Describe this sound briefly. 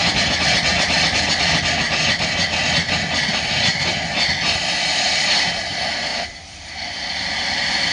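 Duplex steam pump on a Mann steam wagon working to raise the hydraulic tipper body.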